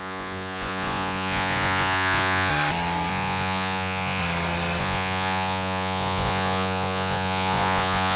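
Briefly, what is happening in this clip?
Small petrol engine of a mini dirt bike running at fast revs.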